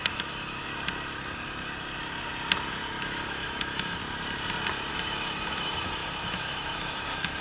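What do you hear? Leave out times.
Off-road ATV engine running steadily while riding over sand and gravel.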